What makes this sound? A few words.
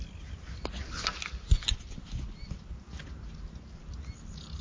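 birds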